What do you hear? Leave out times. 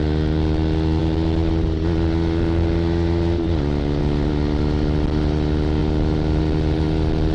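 Honda Supra GTR150's 150 cc single-cylinder engine accelerating through the gears.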